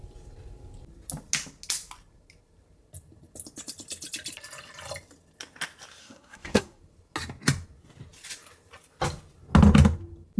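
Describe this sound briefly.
Handling and unwrapping of a cup ramyeon: a string of clicks, taps and rustles.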